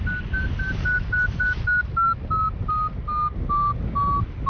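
Paragliding variometer beeping its climb tone: short beeps at about three a second that rise slightly in pitch, then drop lower and slow down over the second half, as the climb in a strong thermal eases. Wind rushing over the microphone underneath.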